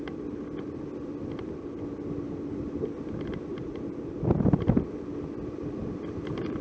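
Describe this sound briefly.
Car engine and road noise heard from inside the cabin, a steady drone whose pitch climbs slowly as the car drives on. Short knocks from bumps in the road come now and then.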